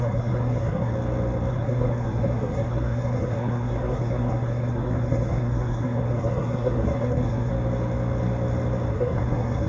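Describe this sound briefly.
Steady electrical hum of running fish-tank equipment.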